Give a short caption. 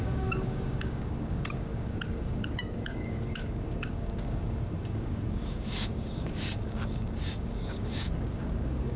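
Rainbow lorikeets close to the microphone.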